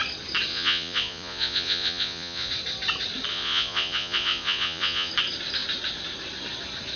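Insects chirping in the surrounding vegetation: clusters of quick, sharp high-pitched pulses, some several a second, over a steady high hum.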